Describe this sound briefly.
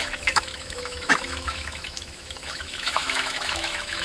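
Water poured from a steel bowl over a skinned whole chicken as it is rinsed, trickling and splashing onto a steel plate, with a few sharper splashes.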